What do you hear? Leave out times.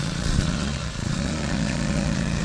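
Motorcycle engine running at a steady, moderate speed while riding over a rough, bumpy track. Its note rises and falls slightly, with a few knocks and rattles from bumps in the road.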